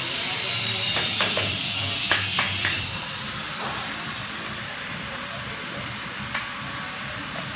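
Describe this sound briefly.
Bricklaying: a trowel taps and scrapes on fresh bricks and mortar, giving scattered short clicks and knocks.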